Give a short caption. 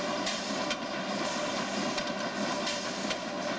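Corrugated box-making machine running with its RollvaC lead-edge vacuum feeder: a loud, steady machine din with several steady tones and light clicks now and then.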